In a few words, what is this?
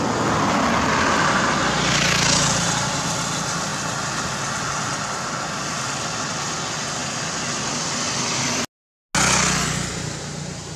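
vehicle engine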